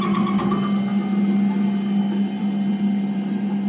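Metal Master MML 2870 MV benchtop lathe running with a steady hum while turning a stainless steel tube. A rapidly pulsing, higher ringing from the cut fades out about a second in, leaving the motor and spindle hum.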